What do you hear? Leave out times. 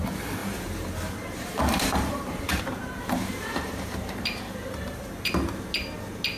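Clicks from a Bosch Classixx 6 VarioPerfect washing machine's control panel as the program selector dial is turned through its settings and the option buttons are pressed. It is a series of sharp separate clicks.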